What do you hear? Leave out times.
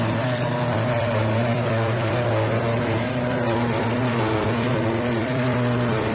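Handheld pulse-jet thermal fogging machine running continuously while it sprays insecticide fog, making a loud, steady drone.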